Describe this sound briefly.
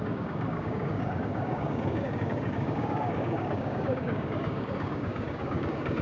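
Steady engine and road noise heard from inside a moving vehicle in traffic, a low even hum.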